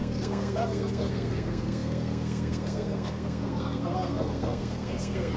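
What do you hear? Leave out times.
A car engine idling steadily.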